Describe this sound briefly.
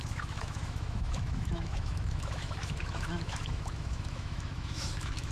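Water trickling and splashing, with scattered small splashes and knocks over a steady low rumble.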